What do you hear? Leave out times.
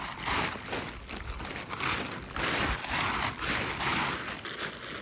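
Rustling and crinkling of nylon camping gear being stuffed into a stuff sack and packed away.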